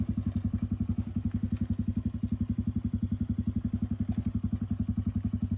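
The homemade buggy's 110cc gasoline engine running steadily at low revs, an even putter of about ten beats a second that neither rises nor falls.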